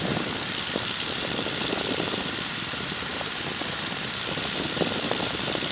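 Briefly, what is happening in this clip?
de Havilland Tiger Moth biplane in cruise flight.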